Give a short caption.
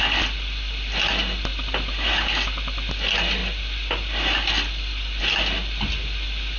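Carburettor throttle linkage, with its accelerator cable and Lokar transmission kickdown cable, being worked open and shut with the engine off.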